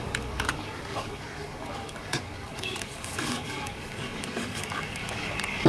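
Small clicks and taps of cable connectors and wires being handled while the panel-board cable is plugged into the speaker box's circuit board, with one sharper click about two seconds in and a louder knock near the end.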